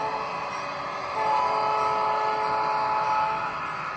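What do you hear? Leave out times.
Diesel locomotive air horn from an ESU LokSound sound decoder, played through the small speaker of an HO-scale locomotive model.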